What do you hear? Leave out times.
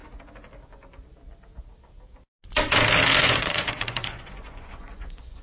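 Glass marbles dropping onto a wooden floor.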